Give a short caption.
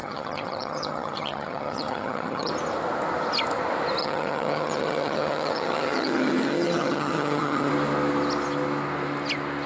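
A flock of Eurasian tree sparrows chirping in short, scattered calls while feeding on seed.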